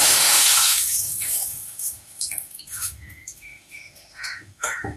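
Tamarind water poured into a hot aluminium pan of frying onions and tomatoes, hissing loudly as it hits and dying away over about two seconds. A few faint pops and ticks follow as the liquid settles.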